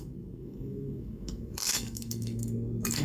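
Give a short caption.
Plastic snack-bar wrapper crinkling in the hands as someone struggles to open it: a few short crackles.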